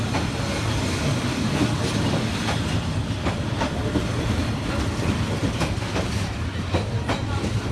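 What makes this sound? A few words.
train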